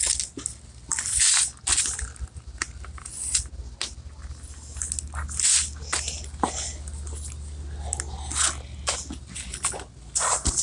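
A sheet of paper being crumpled and torn by hand: irregular crackly crunches and rustles, coming in short uneven bursts with quiet gaps between them.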